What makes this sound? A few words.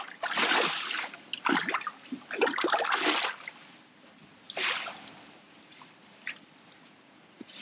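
water splashing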